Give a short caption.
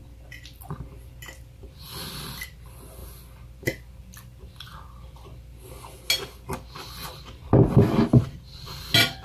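A person chewing mouthfuls of white rice close to the microphone, with occasional clinks of a metal fork against a ceramic plate.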